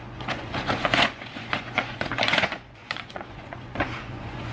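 Brown kraft-paper shopping bag being opened by hand, the stiff paper crinkling and rustling in irregular bursts, over the steady low hum of a running extractor fan.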